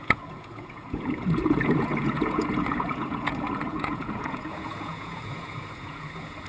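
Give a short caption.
Scuba diver breathing through a regulator, heard underwater.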